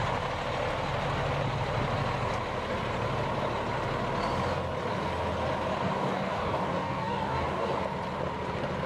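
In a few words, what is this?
diesel truck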